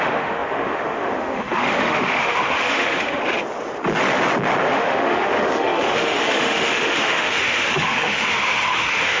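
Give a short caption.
Artillery barrage on a wartime TV soundtrack: shell explosions and gunfire in a dense, continuous din, cut by many sharp reports.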